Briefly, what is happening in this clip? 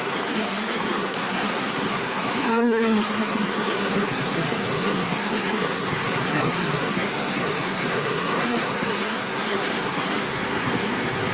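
Honeybees from an opened nucleus colony humming steadily, a calm colony.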